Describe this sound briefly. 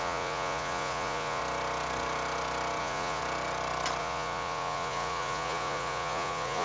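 Hydraulic log splitter's engine running steadily with many steady tones.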